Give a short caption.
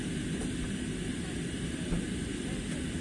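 Steady cabin noise of an Airbus A320-family airliner in descent: a deep engine and airflow rumble heard from a window seat.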